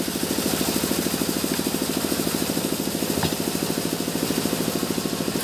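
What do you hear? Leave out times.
Sawmill log bandsaw running steadily under its drive.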